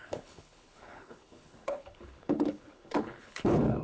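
Knocks and clatter of wooden cabin joinery being handled, ending in a loud thump near the end as a wooden panel is opened to get at the leaking bolt beneath.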